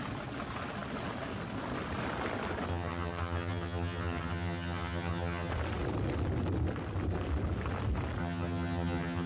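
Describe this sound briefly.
Heavy rain falling steadily on a small sailboat's deck and canvas.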